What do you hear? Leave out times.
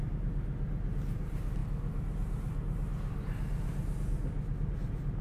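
Steady low background hum, with faint intermittent scratching of a ballpoint pen drawing short hatching lines on brown cardboard.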